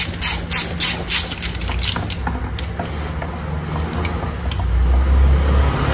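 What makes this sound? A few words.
ratchet wrench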